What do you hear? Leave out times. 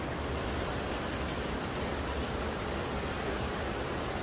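Heavy rain falling steadily: a dense, even hiss of the downpour.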